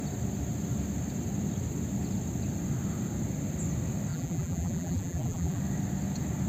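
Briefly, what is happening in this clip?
Steady low rumble and hiss inside a ropeway gondola cabin travelling along its cable.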